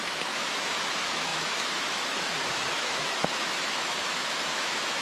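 Steady rain falling on the forest canopy and undergrowth, an even hiss that begins abruptly just after the start, with a couple of faint ticks from drops.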